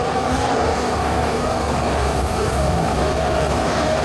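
Steady running noise of a moving LHB passenger coach on the rails, with a faint single click a little under a second in.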